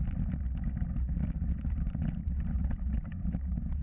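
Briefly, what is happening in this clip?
Mountain bike riding fast down a dirt trail, with wind buffeting the action camera's microphone and the tyres rolling over the ground: a loud, steady low rumble.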